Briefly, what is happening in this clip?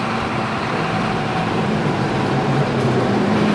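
Two coupled diesel locomotives of a narrow-gauge sugar cane tramway running light engine, their engines growing steadily louder as they approach and pass close by.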